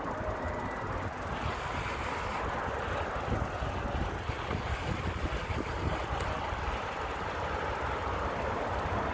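Steady rushing noise of a bicycle ride: low wind rumble on the microphone and tyres rolling on concrete, with traffic hum from the highway below.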